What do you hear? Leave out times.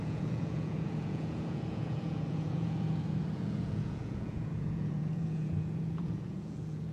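Mercruiser 350 MAG MPI V8 sterndrive engine running steadily with the boat under way, with a constant low hum and the rush of water and wind.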